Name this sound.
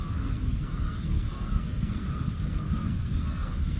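bird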